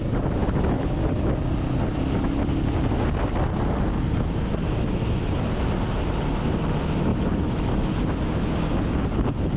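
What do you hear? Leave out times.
Wind rushing steadily over the microphone of a Honda Rebel 500 riding at road speed, with the bike's parallel-twin engine running underneath at a steady pitch.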